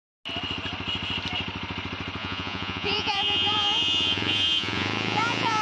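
A motor scooter's small single-cylinder engine running close by, its firing heard as an even rapid pulse. About five seconds in, its low note steadies and gets stronger as the scooter gets going.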